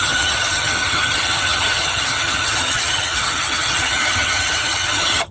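Cordless drill spinning a long wire thread-cleaning brush inside a steering-shaft joint's bolt hole, cleaning the threads: a steady motor whine with scraping hiss, cutting off suddenly about five seconds in.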